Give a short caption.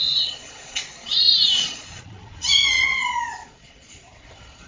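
Cat meowing.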